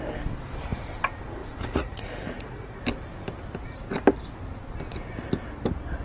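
Scattered small clicks and taps of screws, a Phillips screwdriver and metal mounting brackets against a clear plastic windshield as the screws are started loosely by hand, with light handling noise between them.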